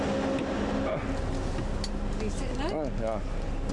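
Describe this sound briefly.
A coach bus's engine idling at the stand.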